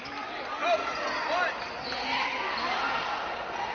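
Basketballs bouncing on a gym's hardwood floor, scattered irregular thuds, under a babble of players' voices in the gym.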